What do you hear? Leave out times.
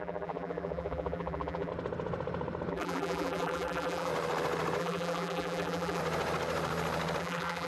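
Robinson R66 turbine helicopter hovering low and landing, its rotor and turbine running loudly with a fast, even rotor pulse.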